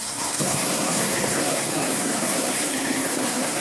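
Water spraying from a garden hose: a steady rush that grows louder about half a second in.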